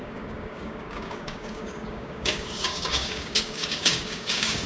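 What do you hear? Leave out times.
A steel tape measure being handled while a metal tube is measured: scraping and rustling with scattered clicks.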